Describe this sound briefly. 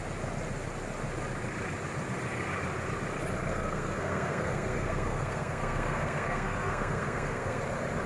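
Diesel freight locomotive heard from afar as it approaches, a steady low engine rumble growing slowly louder.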